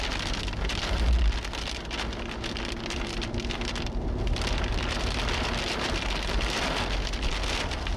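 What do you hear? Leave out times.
Rain pattering steadily on a vehicle's windshield and roof, heard from inside the cab, over a low rumble.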